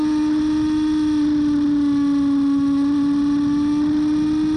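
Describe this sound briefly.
Yamaha R6 sportbike's inline-four engine running hard at high revs on track.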